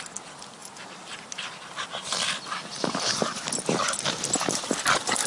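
Dogs scuffling about in snow close by: a quick run of crunching, clicking noises that builds from about two seconds in, with one loud sharp sound about five seconds in. The sound cuts off abruptly just before the end.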